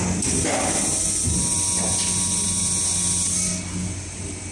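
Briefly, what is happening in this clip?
Richpeace leather lamination machine running a press cycle.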